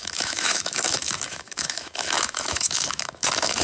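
Plastic wrapper of a baseball card pack crinkling and tearing as it is ripped open by hand, in irregular crackly rustles.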